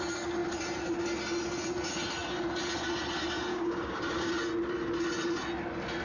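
A tractor-mounted stone crusher on a New Holland T7200 running over rocky ground: a steady mechanical hum with a constant rattle and crackle of rock being broken and thrown.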